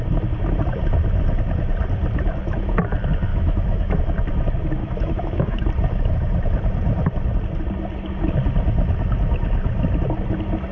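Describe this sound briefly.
Muffled underwater noise: a steady low rumble with a faint hum, dropping briefly a few times.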